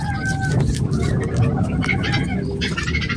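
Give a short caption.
Hens clucking faintly in short, level-pitched calls, several times, with a few faint ticks in between.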